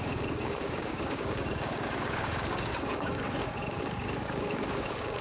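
Motorbike engine running steadily as it rides along a gravel road, with tyre noise and wind buffeting the microphone.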